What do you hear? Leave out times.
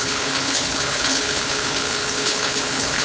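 Wire-feed arc welder laying beads on a steel axle housing tube: a steady crackle and sizzle from the arc.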